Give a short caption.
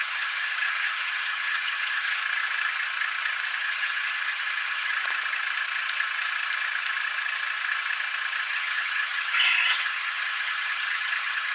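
Steady high-pitched chorus of calling animals.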